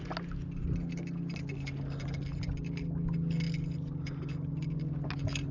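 Boat motor running with a steady low hum while a hooked fish is reeled in, with frequent irregular light clicks and ticks over it.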